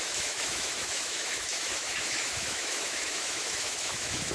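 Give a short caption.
Heavy rain falling as a steady hiss.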